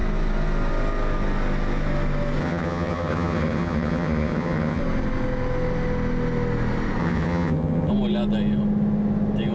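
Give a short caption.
Ferrari F12's 6.3-litre naturally aspirated F140 V12, breathing through an aftermarket exhaust, running on a chassis dynamometer.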